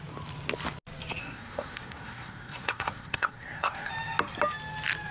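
Metal spoon stirring and tossing shredded banana flower salad in a plastic basin, with a run of sharp clinks and taps in the second half.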